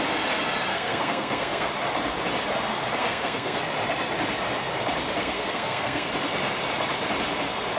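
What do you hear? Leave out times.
Container freight train passing close at speed: a steady rush of wagons with wheels clattering over the rail joints.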